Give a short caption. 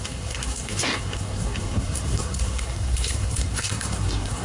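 A mini lop rabbit chewing and licking soft peeled banana: faint, quick, moist clicks from its teeth and mouth.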